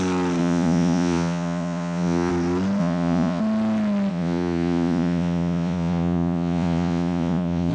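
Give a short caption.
Hyundai i20 R5 rally car's 1.6-litre turbocharged engine driven hard, revving up and down without pause as it goes through the gears.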